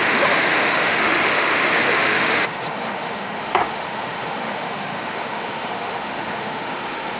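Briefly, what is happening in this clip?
Hand-cranked bamboo bird-scarer mechanism clattering, with rapid irregular wooden clicks and knocks as it turns.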